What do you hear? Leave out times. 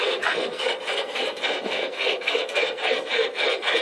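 Motorized shooting-range target carrier running the paper target downrange.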